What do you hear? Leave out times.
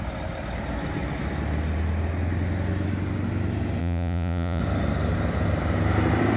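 Diesel engines of classic lorries running and revving as they drive off.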